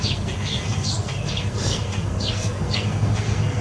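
A bird calling over and over, short falling chirps about two a second, over a steady low hum.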